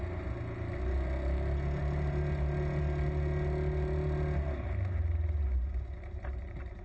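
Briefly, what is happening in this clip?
Side-by-side UTV engine heard from inside the open cab, driven with changing throttle.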